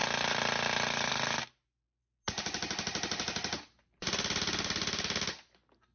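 Electric airsoft rifle (AEG) firing full auto on two 11.1 V 2200 mAh LiPo batteries in parallel: a very rapid mechanical rattle. A long burst stops about one and a half seconds in, followed by two shorter bursts of about a second and a half each.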